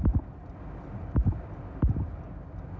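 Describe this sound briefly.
Torrential rain and strong wind beating on a car, heard from inside the cabin: a steady rush broken by irregular heavy thumps.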